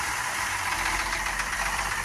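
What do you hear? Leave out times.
International Harvester UD-236 diesel engine in an old motor grader, running steadily at idle.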